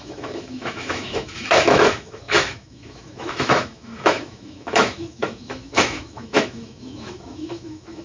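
Hard plastic clicks and knocks from a Nerf Rival blaster being handled and reloaded, a part being fitted back into its body. About a dozen separate knocks at uneven spacing, the loudest in the first two-thirds, growing fainter near the end.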